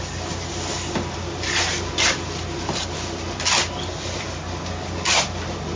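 Irregular knocks and scrapes from building work on a house site, about six sharp strokes spread unevenly over seven seconds, over a steady low hum.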